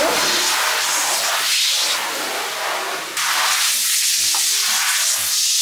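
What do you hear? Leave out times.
Water spraying from a handheld shower head against a bathroom wall, a loud steady hiss, rinsing off bubble foam.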